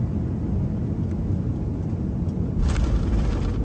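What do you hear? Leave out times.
Airliner cabin noise in an Airbus A330-900neo landing: a steady low rumble of airflow and its Rolls-Royce Trent 7000 engines.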